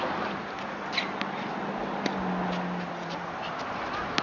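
Tennis rally: a few light ball strikes and bounces, spaced irregularly, the sharpest one near the end. A faint low hum lies under the middle of it.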